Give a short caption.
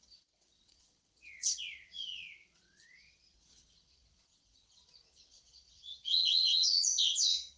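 Twelve-day-old double-collared seedeater (coleiro) chicks chirping.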